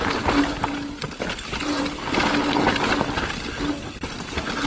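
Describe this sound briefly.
Electric mountain bike riding down a rough dirt trail: tyres rolling and rattling over dirt and rocks, with a steady low motor hum that comes and goes through the first two-thirds.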